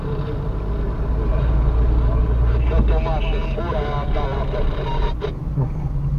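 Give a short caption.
A car driving slowly, heard from inside the cabin: a steady low engine and road rumble.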